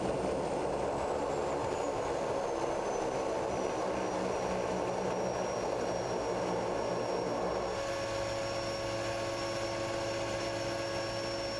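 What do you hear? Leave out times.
Turbo Otter floatplane's turboprop engine and propeller running, a steady whine over a rushing drone as the plane comes down onto the lake and runs on the water.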